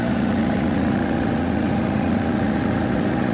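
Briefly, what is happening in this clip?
Light aircraft's piston engine and propeller running steadily.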